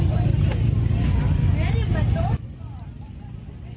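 Boat engine running with a steady low drone, voices faintly over it; it cuts off abruptly about two and a half seconds in, leaving a much quieter background.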